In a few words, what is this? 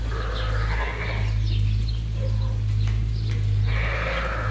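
sheep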